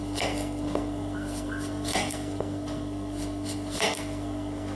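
Kitchen knife slicing a young zucchini into rounds, the blade knocking down onto a plastic cutting board with each cut: four sharper knocks and a few lighter ones at uneven intervals, the loudest about two and four seconds in. A faint steady hum runs underneath.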